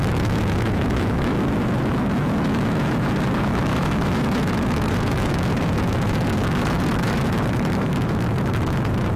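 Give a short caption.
Falcon 9 first stage's nine Merlin engines during ascent: loud, steady rocket engine noise, strongest in the low range.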